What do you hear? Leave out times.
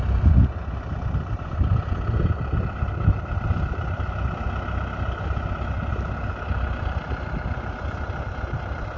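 Kubota tractor's diesel engine running steadily with a mini round baler hitched behind, a steady high whine over the engine drone.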